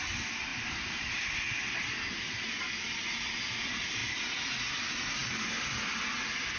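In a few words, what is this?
locomotive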